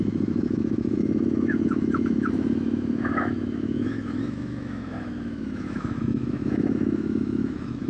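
Motorcycle engine idling, a steady low hum that dips a little midway and picks up again near the end, with a few faint ticks about one and a half seconds in.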